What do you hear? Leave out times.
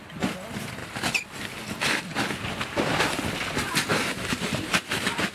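Footsteps crunching and scraping on glacier ice in an irregular walking rhythm, with the voices of other hikers in the background.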